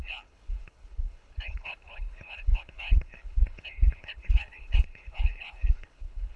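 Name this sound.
footsteps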